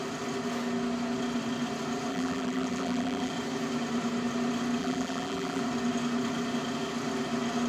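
Vertical knee milling machine running steadily with its spindle turning, a constant machine hum with several steady tones and no change in pitch.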